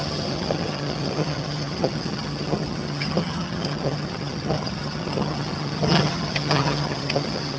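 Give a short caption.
Cyclone wind and rain heard from inside a moving car: a steady rush of wind and road noise.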